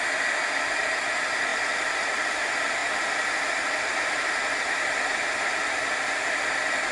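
Embossing heat gun blowing steadily, melting embossing powder on a paper-covered button: an even rush of hot air with a faint steady whine from its fan motor.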